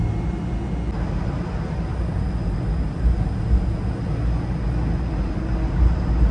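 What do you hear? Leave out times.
Inside a low-floor streetcar running along its tracks: a steady low rumble.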